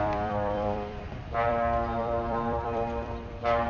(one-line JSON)
{"title": "UCSB 22 Parking Lot, Santa Barbara, CA 93117美国 - Instrument Playing In Front Of School Parking Lot by Peixuan Liu", "date": "2019-10-18 15:20:00", "description": "Every time when I walk pass the passing lot, there are instruments playing. This time is the horn sound, with the bicycle, skateboards, people talking, and gull sound.", "latitude": "34.41", "longitude": "-119.85", "altitude": "17", "timezone": "America/Los_Angeles"}